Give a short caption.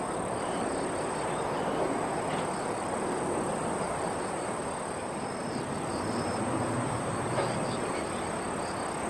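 Steady outdoor background noise with a constant high-pitched whine and scattered short chirps; no aircraft passes close by.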